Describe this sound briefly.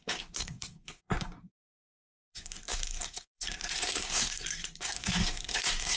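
Plastic wrapping of trading card packs being torn open and crinkled, in crackling bursts with two short pauses.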